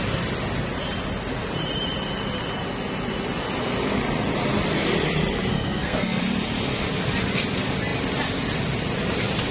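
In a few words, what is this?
traffic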